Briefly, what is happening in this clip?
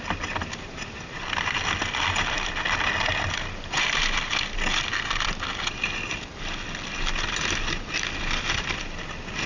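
Guinea pigs rustling through wood-shaving bedding and munching lettuce: patches of crisp crackling and scuffling.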